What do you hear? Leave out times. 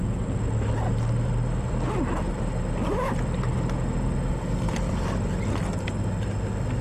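A low steady hum that holds throughout, with faint distant voices and a few light clicks.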